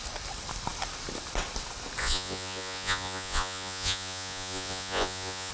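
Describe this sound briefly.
Mouth sounds of someone eating grilled pork chop off the bone.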